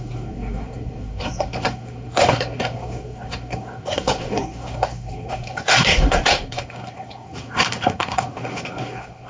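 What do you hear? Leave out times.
Hard plastic clicks and knocks as a table fan's plastic motor cover is worked onto the housing and its clips snap into place.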